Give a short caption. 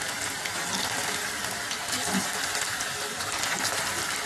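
Chicken pakora batter balls deep-frying in hot oil on medium heat: a steady sizzle with fine crackles as more balls are dropped into the pan.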